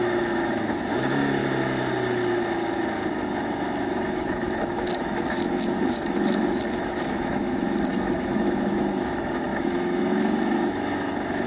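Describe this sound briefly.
Formula Vee racing car's air-cooled Volkswagen flat-four engine at race speed, heard onboard through a waterproof camera case.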